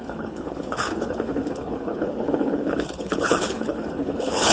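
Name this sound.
cat toy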